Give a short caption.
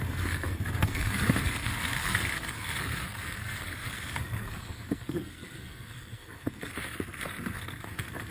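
Wind buffeting the microphone and sea rushing along the hull of a Beneteau 40.7 sailing yacht beating into heavy weather.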